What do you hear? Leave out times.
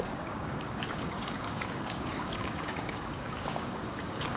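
Lake water lapping and splashing in the shallows as a large carp is handled and lifted out of the water, with small drips and splashes throughout and a low wind rumble on the microphone.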